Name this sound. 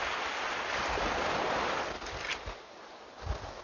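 ocean waves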